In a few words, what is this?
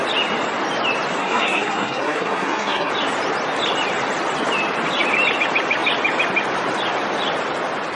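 bird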